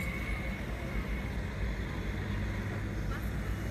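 Electric tram standing at a stop, its steady low hum under street traffic noise, with a thin high tone that stops about a second in.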